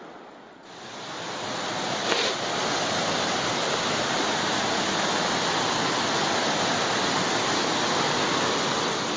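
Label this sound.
waterfall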